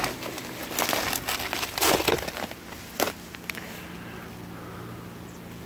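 Footsteps crunching on loose rock and scree: a handful of irregular crunches and clicks in the first half, then only faint background hiss from about three and a half seconds in.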